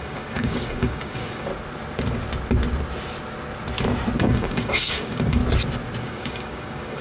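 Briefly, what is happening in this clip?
Plastic building bricks clicking and snapping together as fingers press and fit small pieces, in irregular sharp clicks.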